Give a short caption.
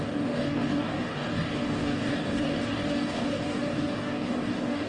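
A John Deere 5830 self-propelled forage harvester chopping corn under load, its 619-cubic-inch six-cylinder diesel and cutterhead running steadily, mixed with the tractor pulling the silage wagon alongside.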